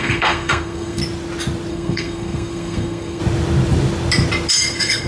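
A spoon scraping and tapping against metal and glass cookware as the crushed gulmohar flowers are scooped into the cheese sauce: a few light scrapes and ticks, then one loud sharp clink about four and a half seconds in. A faint steady hum runs beneath.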